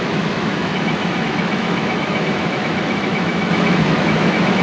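Lucknow Metro train running between stations, heard from inside the coach: a steady rumble and rush, with a faint high whine joining about two seconds in.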